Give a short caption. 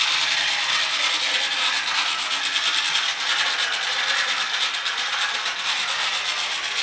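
Drive motor and gearing of a radio-controlled O-scale Kyoto streetcar model running steadily.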